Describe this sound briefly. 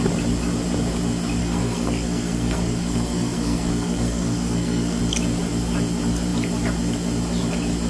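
Steady low electrical hum, with faint soft clicks and mouth sounds from a toddler picking at and eating a grape.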